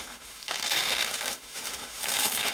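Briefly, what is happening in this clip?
Small decorative gravel pebbles clattering and clicking as they are tipped out and dropped into a clear plastic desktop aquarium, with a plastic bag crinkling. Irregular rattles and clicks, with a few longer stretches of rustling and pouring.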